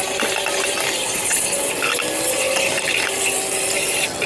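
Water spraying from a flush wand inside an RV water heater tank and pouring out of the anode-rod opening, with scattered clicks and rattles as the wand works the calcium and lime deposits loose.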